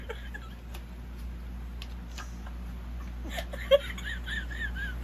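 Steady low hum of room noise. About four seconds in there is a single sharp knock, followed by a run of about five short, high squeaks that rise and fall.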